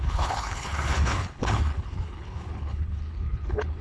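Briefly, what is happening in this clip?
A car tyre rolling slowly over a series of objects, stacked white cups, a snack bag and a toothpaste tube, and crushing them: bursts of crunching and crackling with sharp snaps, over the low steady hum of the car. The sound changes abruptly several times as one crush gives way to the next.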